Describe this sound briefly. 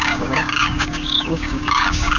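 A large flock of demoiselle cranes calling, with many overlapping calls throughout and a low rumble underneath.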